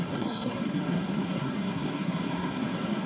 Grange Beg, Co. Tipperary, Ireland - Gate Swiss Cottage
Sounding Lines
by artists Claire Halpin and Maree Hensey